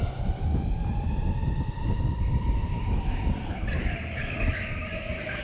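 Electric go-kart's motor whining, the pitch rising as it speeds up, falling about four and a half seconds in as it slows, then climbing again, over a low rumble from the kart on the track.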